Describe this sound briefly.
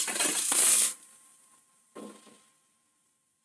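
Hollowing tool cutting inside a spinning holm oak hollow form on a wood lathe. A run of short clicking, tapping cuts comes first.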